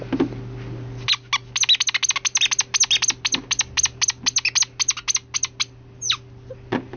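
A bird chirping: a quick, even run of high chirps at about five a second for some four seconds, ending in one longer whistle that drops steeply in pitch.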